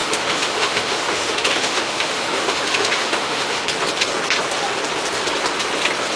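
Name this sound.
thunderstorm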